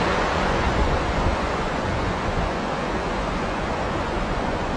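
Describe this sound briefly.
Steady rush of stream water.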